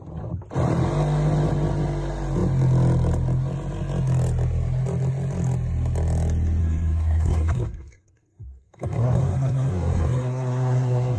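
Compact cordless Milwaukee saw running as it cuts through the boat's fiberglass hull. It starts about half a second in, stops for about a second near the middle, then starts cutting again.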